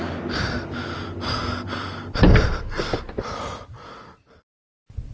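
A woman breathing hard in short gasps, about two a second. A sudden thump comes about two and a half seconds in, and the gasping stops near the four-second mark.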